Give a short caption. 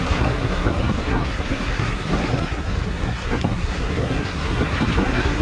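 Wind buffeting the microphone over the steady rush of water along the hull and wake of a wooden sailing dinghy under way.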